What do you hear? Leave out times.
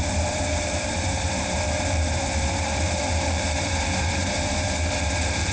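Propeller of a de Havilland DHC-2 Beaver floatplane driven by a magniX magni500 electric motor, running steadily as the plane moves across the water on its floats, with the rush of spray and wind over the airframe.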